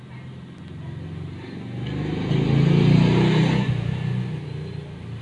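A motor vehicle passing, its engine growing louder to a peak about two and a half seconds in and then fading away.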